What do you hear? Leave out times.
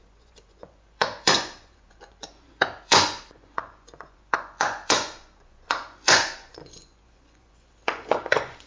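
Tools and small metal parts being handled on a workbench.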